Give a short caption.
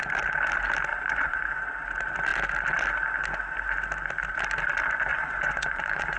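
Mountain bike rattling and clattering as it rolls over a rough dirt forest track, many small knocks over a steady whine.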